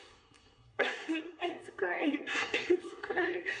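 Young women laughing and exclaiming in short, broken fits of voice, starting about a second in after a quiet moment.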